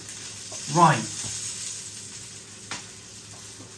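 Cheese-filled Käsekrainer sausage sizzling steadily on an electric grill plate, with a single light click about three seconds in.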